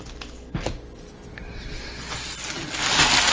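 Card-pack wrapper crinkling, building from about one and a half seconds in and loudest near the end, after one sharp click a little over half a second in.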